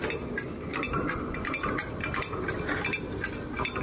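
Metal clicking and clinking from a hydraulic bottle jack being pumped against a tensioned steel chain, with several irregular sharp clicks a second over a low background noise.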